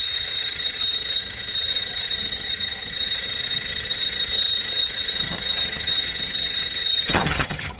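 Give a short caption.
Mechanical wind-up alarm clock ringing steadily at a high pitch.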